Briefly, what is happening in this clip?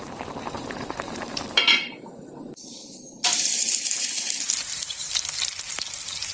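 Food sizzling in hot oil across several cooking shots.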